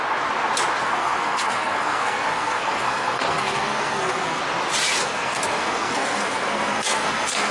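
Parcel-locker compartment door unlocking with one sharp clack about halfway through, then two lighter knocks near the end as the open compartment is handled, over a steady background hiss.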